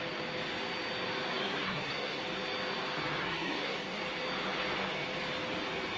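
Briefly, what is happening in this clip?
Scattered clicks and knocks of a Soteco commercial tub vacuum cleaner's filter and motor head being handled and fitted.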